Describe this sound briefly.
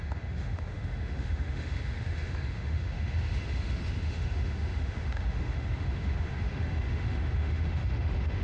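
2TE116 twin-section diesel locomotive hauling a freight train approaches and passes, its diesel engines' low rumble growing steadily louder.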